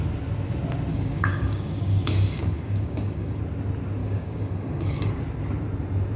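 A spoon scraping and clinking against a metal kadai and a steel serving bowl as chicken fry is spooned out, with a few sharp clinks, the loudest about a second in with a short ring, over a steady low hum.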